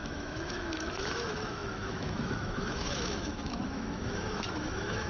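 Traxxas TRX-4 RC crawler's electric motor and drivetrain whining, the pitch wavering up and down with the throttle, over a steady rustle with a few sharp clicks.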